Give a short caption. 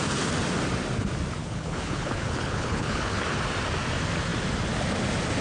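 Small waves breaking and washing up a sandy beach.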